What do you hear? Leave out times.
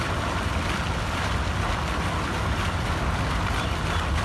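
Small fountain jets splashing into a pond.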